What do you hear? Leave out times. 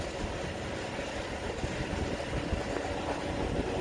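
Heavy truck engine running steadily with a low rumble.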